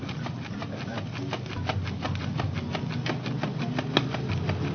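A hand fan flapped rapidly over a charcoal grill of satay skewers: a quick run of short flapping strokes, several a second, over a steady low hum.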